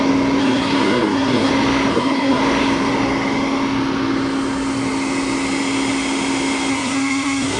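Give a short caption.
Hand-held hair dryer running steadily, blowing wet acrylic paint across a canvas in a Dutch pour, with a constant motor hum under the rush of air.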